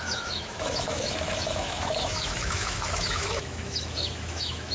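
Hot-spring water trickling and pouring steadily into an open-air rock bath.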